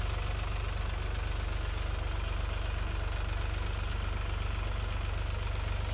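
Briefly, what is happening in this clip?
Sonalika DI 35 RX tractor's diesel engine running steadily while the tractor climbs over a sand and rock bank.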